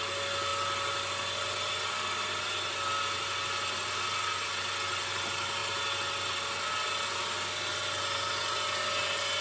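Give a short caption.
Wood lathe running steadily with a motor whine as it spins a small wooden tool handle.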